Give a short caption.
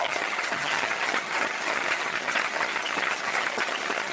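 Large theatre audience applauding, a dense sustained patter of many hands clapping.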